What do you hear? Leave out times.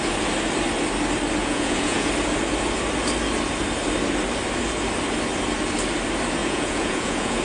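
Optical fiber cable production machinery running.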